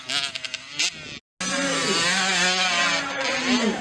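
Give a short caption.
Small two-stroke youth motocross bike engines revving hard, their pitch rising and falling as the bikes accelerate and shift.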